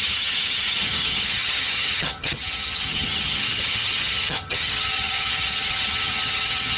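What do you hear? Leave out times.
Compressed air hissing steadily from a plasma cutter torch (YESWELDER CUT-65DS) as it is fired at sheet steel, with sharp clicks now and then.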